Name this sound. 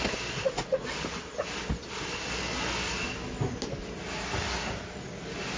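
electric screwdriver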